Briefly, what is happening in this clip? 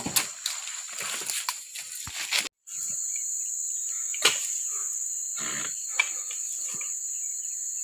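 Oil palm being harvested with a dodos, a chisel on a long pole.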